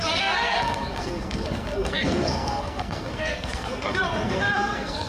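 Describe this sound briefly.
Five-a-side football on a hard court: a ball being kicked and bouncing, heard as repeated sharp knocks. Players' shouted calls run among the knocks.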